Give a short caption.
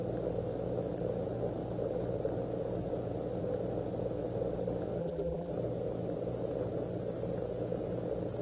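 A steady, unchanging low droning hum.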